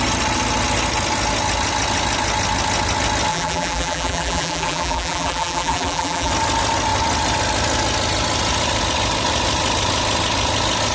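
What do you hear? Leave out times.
2012 Land Rover LR4's 5.0-litre V8 idling shortly after a cold start, with a fast, steady ticking/knocking noise from the engine.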